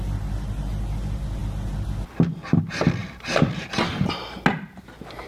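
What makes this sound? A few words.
wooden table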